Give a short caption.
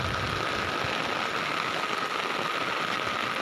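Heavy rain falling steadily and drumming on an umbrella overhead.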